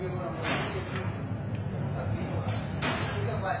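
Steady low hum of a glass workshop under indistinct voices, broken by four quick sharp swishes, about a second in and twice near the three-second mark.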